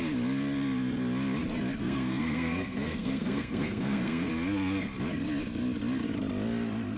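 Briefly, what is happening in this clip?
Dirt bike engine revving hard, its pitch rising and falling over and over as the throttle opens and closes.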